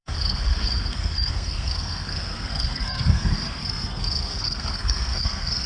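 An insect trilling steadily in a high, evenly pulsing chirr without a break, over a faint low rumble.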